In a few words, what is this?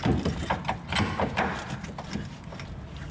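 impact wrench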